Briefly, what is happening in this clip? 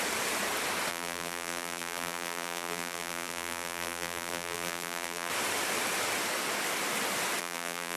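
River flowing over shallow rapids.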